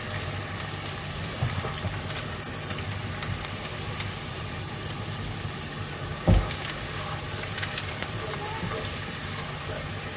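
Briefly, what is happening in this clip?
Chopped garlic sizzling steadily in hot oil in a nonstick pan, being lightly fried before the other ingredients go in. A spatula stirs it and now and then gives a sharp tap or scrape on the pan.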